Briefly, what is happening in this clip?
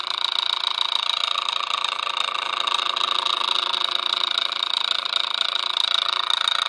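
Refurbished General Electric strap fan's motor running with its blade off, making a loud, steady, fast rattling noise.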